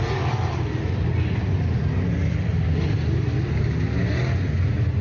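A pack of IMCA Modified dirt-track race cars' V8 engines running around the oval, the pitch rising and falling as the cars accelerate and lift.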